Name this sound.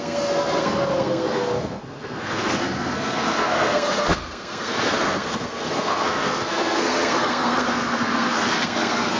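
road traffic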